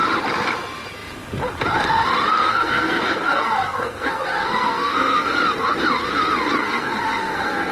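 Battery-powered children's ride-on toy Jeep driving over grass: its electric motor and gearbox whine, the pitch wavering slowly up and down as it goes. A brief clattering noise comes near the start.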